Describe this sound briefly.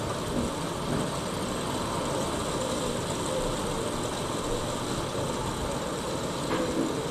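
Steady rolling and wind noise from a bicycle ridden along a paved trail.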